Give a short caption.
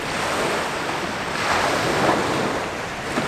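Wind gusting across the microphone, with water washing against the shore.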